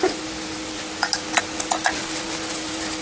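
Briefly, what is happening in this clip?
A few light metallic clicks and taps as steel valve tappets are handled, wiped with a rag and set down on the cylinder head.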